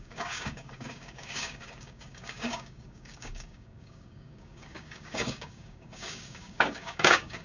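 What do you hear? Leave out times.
Wrapped trading-card packs being pulled from a cardboard hobby box and set down in a stack: a string of light crinkles and taps.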